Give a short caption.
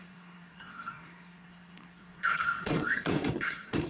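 A dog's claws scratching and tapping at a laptop screen and desk in rapid clusters, with high-pitched puppy cries playing through the laptop's speakers and a steady low hum underneath.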